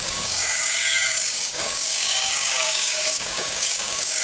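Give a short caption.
Angle grinder with a cut-off disc cutting through a square metal tube.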